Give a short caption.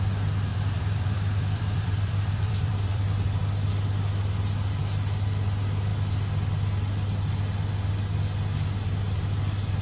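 A steady low mechanical hum, like an engine or motor running.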